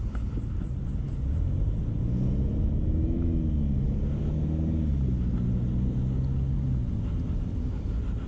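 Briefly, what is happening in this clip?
A motor vehicle engine passing.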